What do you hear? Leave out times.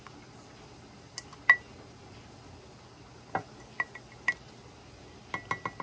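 Kitchen items being handled on a counter: a wooden honey dipper, a glass honey jar and its plastic container tapping, knocking and clinking against each other, the counter and a ceramic mug, in separate sharp clicks, a few of them ringing briefly.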